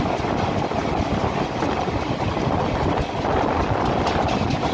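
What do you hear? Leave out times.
ICF passenger coaches running along the rails through a station: a steady rumble and clatter of wheels on track.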